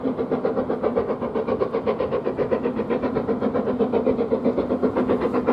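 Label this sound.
steam locomotive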